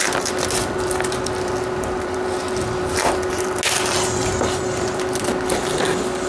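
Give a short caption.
A cardboard battery box being opened by hand: irregular crackles, knocks and rustles of cardboard, over a faint steady hum.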